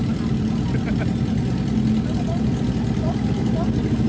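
Motorcycle engines idling steadily, a continuous low rumble.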